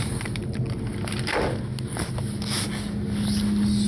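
Clear plastic zip-top snack bag rustling and crinkling as it is handled, with one sharper, louder rustle about one and a half seconds in. A steady low hum runs underneath.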